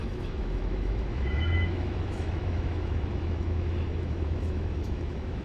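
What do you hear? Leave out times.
Steady low machinery rumble with a few short, light metallic clinks from hand tools on the engine.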